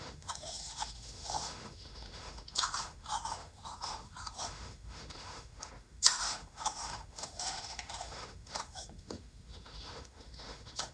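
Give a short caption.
Soft, powdery ice being chewed close to the microphone: a steady run of quiet, crisp crunches, with one sharper, louder crunch late on.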